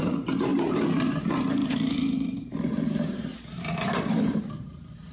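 Leopard roaring in long, loud bouts, with short breaks about two and a half and three and a half seconds in, then fading out near the end.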